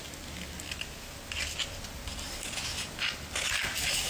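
Pages of a large photobook being turned by hand: soft paper rustles and light flaps, a little louder about three seconds in.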